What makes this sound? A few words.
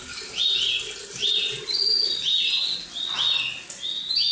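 bird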